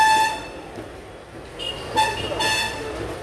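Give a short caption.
Vehicle horn honking in short toots: four in quick succession, the last held longest.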